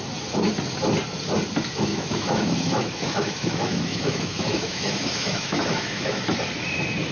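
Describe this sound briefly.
Steam locomotive with a steady hiss of steam.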